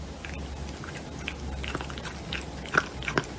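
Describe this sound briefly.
Cat chewing dry kibble: quiet, irregular crunches at an uneven pace, with a few sharper, louder bites among them.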